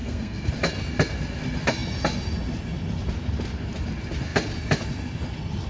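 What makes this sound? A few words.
train wheels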